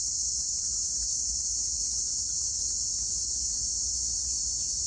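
A steady, unbroken high-pitched insect chorus, with a faint low rumble beneath it.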